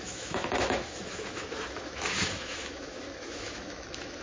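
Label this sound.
cardboard box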